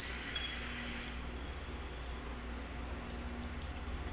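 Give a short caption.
Band-tailed barbthroat singing.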